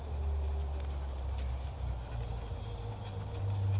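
Microfiber cloth rubbing polish on a bare aluminum panel, faint, over a steady low rumble.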